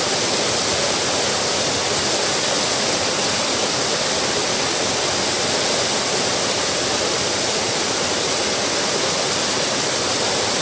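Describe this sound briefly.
Small waterfall splashing over a stone weir into a pool below: a steady, even rush of falling water.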